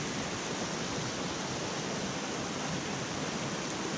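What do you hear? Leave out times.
Small rocky mountain brook rushing over small cascades into a pool, a steady, unbroken rush of water.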